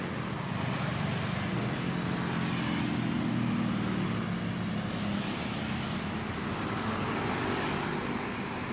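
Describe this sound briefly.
Coach bus engine heard from on board while the bus drives through traffic.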